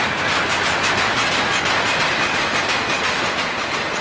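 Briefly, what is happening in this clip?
Freight train of boxcars and autorack cars rolling past close by: a steady rumble with wheels clicking over rail joints.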